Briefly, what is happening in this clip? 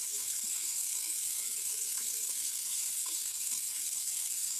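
Bathroom tap running steadily, a constant hiss of water with no change in level.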